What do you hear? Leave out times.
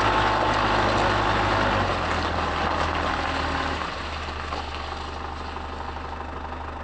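Mitsubishi Pajero V60's 3.2 DI-D four-cylinder turbodiesel running as the vehicle drives slowly off-road, heard from a camera mounted outside by the wheel.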